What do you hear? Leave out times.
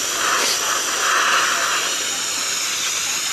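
Oxy-fuel torch hissing as its gas valve is opened.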